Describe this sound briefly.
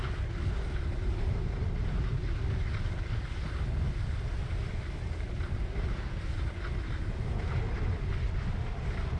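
Wind rushing over a helmet-mounted GoPro microphone during a downhill ski run, a steady low rumble, with the hiss of skis sliding and scraping on snow.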